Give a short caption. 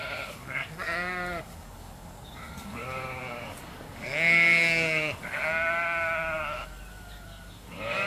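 Several domestic sheep bleating again and again, one call after another with short gaps.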